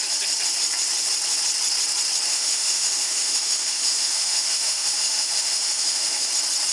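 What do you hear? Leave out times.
Cylinder boring bar running steadily, its cutter taking a light, hit-or-miss cut in a two-stroke cylinder bore. A continuous high-pitched mechanical whir with a fine rapid ticking: the tool is only just starting to cut on one side, because the worn bore is not yet trued up.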